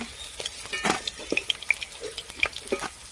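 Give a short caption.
Fried rui fish being lifted out of hot mustard oil in a steel kadai with a flat metal spatula. The oil crackles, and the spatula clicks and scrapes against the wok and a steel plate.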